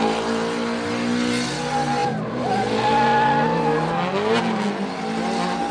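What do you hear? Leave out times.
Nissan S13 drift cars' engines revving up and down repeatedly as they drift, with tyres squealing and skidding.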